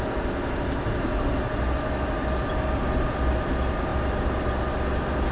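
Semi truck's diesel engine running at low speed under a light load, heard from inside the cab as a steady low rumble with a faint steady hum above it.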